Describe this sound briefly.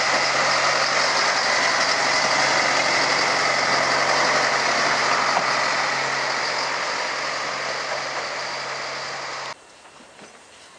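Small narrow-gauge diesel locomotive running along the track.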